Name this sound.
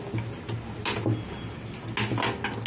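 circuit board handling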